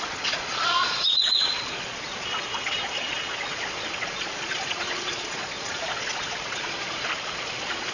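Water trickling steadily over a tiered fountain, with a brief bird call about a second in.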